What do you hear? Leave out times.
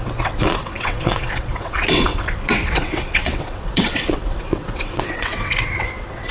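Close-up chewing of a mouthful of sticky rice and eel curry, with many short, sharp wet mouth clicks and a few crunchy bites.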